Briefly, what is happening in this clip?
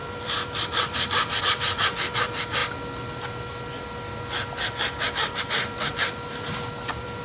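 A hand-held saw blade sawing through a coconut's husk and hard shell to cut off a lid.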